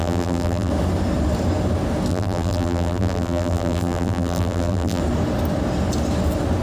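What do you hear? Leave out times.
A steady low rumbling hum fills the background, with scattered faint clicks of a person chewing rice and curry eaten by hand.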